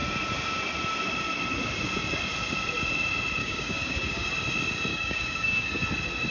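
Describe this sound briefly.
Train in the station.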